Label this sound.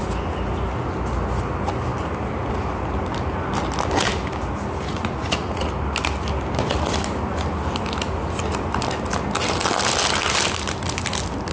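plastic bag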